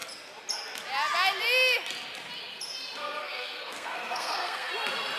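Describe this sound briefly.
Basketball game sounds in a gym: a ball bouncing on the hardwood court and sneakers squeaking in short, sharp chirps, with players and spectators calling out indistinctly.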